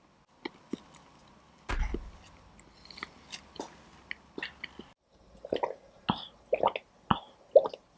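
Close-miked eating sounds of cake being eaten: soft mouth clicks, a straw sip and chewing, with one sharp knock with a dull thud about a third of the way in. After a brief silent break a little past halfway, a quicker run of short wet mouth clicks and pops.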